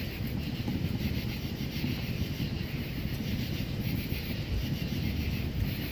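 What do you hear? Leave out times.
Wood fire burning in a titanium tent stove: a steady low rumble with a hiss over it.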